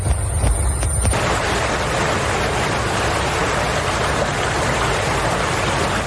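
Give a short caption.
Hovering helicopter: a deep rotor rumble with a thin high whine.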